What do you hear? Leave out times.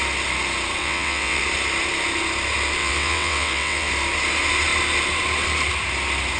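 Racing go-kart engine running hard around a lap, its pitch rising and falling as the driver accelerates and lifts through the corners, over a constant low rumble.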